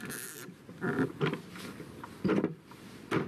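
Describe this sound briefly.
Small wooden mallet knocking green-wood stick perches into drilled holes in a log, in several separate sharp knocks at irregular spacing, with handling rustle between.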